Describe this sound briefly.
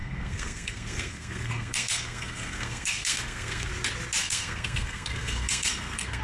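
Click-type torque wrench clicking again and again as the main bearing cap bolts of a Mitsubishi 4D33 diesel block are tightened on the final 75 ft-lb pass.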